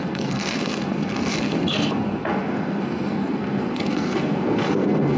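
Metal spoon and fork scraping and clinking on a ceramic plate as food is scooped up, a few short clicks over a steady background murmur.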